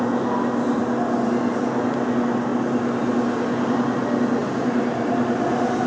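A steady mechanical hum, one even tone, over a constant hiss, like an indoor ventilation or air-conditioning unit.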